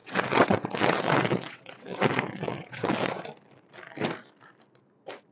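Clear plastic packaging bag crinkling and crackling as a folded kurti is pulled out of it, loud for about three seconds. Two short rustles follow, then it stops.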